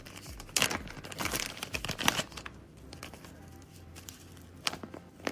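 Small plastic packaging bag crinkling and rustling as it is handled, densest in the first half, then a few light ticks and sharp clicks near the end.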